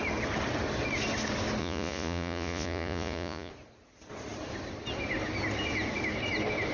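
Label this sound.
bird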